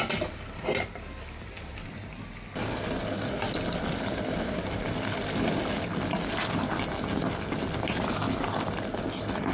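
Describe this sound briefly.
Food frying and sizzling in a steel pot on a stove, with a wooden spatula stirring and scraping.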